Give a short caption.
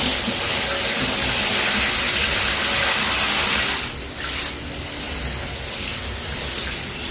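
Shower spray running steadily, water pouring and splashing onto potted plants in a tiled tub.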